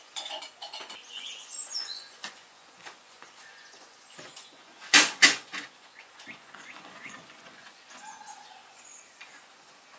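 Kitchenware clinking and knocking as bowls and dishes are handled on a counter, with two loud clanks close together about five seconds in as a dish is set down at a metal stove.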